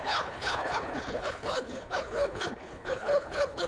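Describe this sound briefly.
A man laughing steadily, a long run of quick repeated chuckles.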